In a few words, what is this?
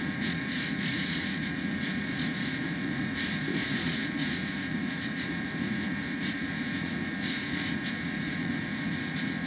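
machine noise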